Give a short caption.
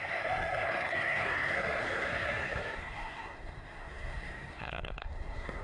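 Kyosho Blizzard SR RC snowcat driving through snow: its two brushed 540 electric motors and homemade metal gearboxes whine, the pitch rising and falling with the throttle.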